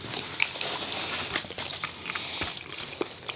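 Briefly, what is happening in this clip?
Close-miked eating: crunchy bites and chewing of fried chicken fingers and crinkle-cut fries, a rapid scatter of short crackles and crunches throughout.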